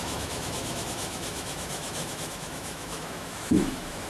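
Graphite pencil shading on drawing paper, the lead rubbing across the page in quick repeated strokes as dark tone is laid into the drawing. The strokes fade out after a couple of seconds, and a brief dull thump follows near the end.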